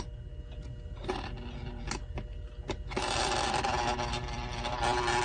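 A few light clicks, then, about three seconds in, the electric motor and gear train of a 1930s Continental Electric clock start running with a dense, loud buzz and gear rattle after a hand spin of the start knob. The mechanism has not yet been cleaned or lubricated.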